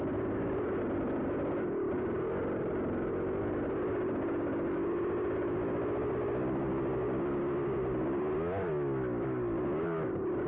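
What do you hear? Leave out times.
1983 Maico 490's two-stroke single-cylinder engine pulling the bike along, loud and close. Its revs rise and fall with the throttle.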